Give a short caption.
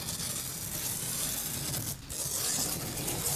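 Leatherman multitool blade slitting packing tape along the seam of a cardboard box.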